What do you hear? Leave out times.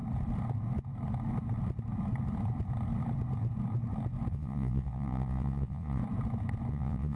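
Loud, steady wind rumble on a bicycle-mounted GoPro's microphone from riding at racing speed.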